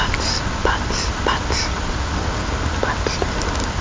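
Close-up soft mouth sounds with breathy whispering: several brief hissy breaths or whispered sounds and a few small sharp wet clicks.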